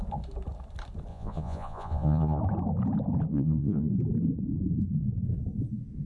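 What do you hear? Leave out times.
A scuba diver's breathing regulator heard underwater.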